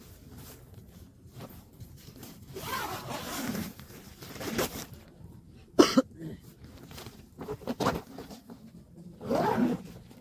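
Nylon tent door zipper being worked, rasping in several strokes with the tent fabric rustling, and a sharp click about five and a half seconds in.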